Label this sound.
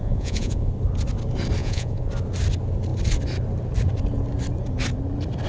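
footsteps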